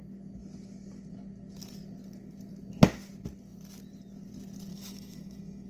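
Knife cutting a hard, Parmesan-like cheese on a cutting board: quiet scraping, with one sharp knock of the blade about three seconds in and a lighter one just after, over a steady low hum.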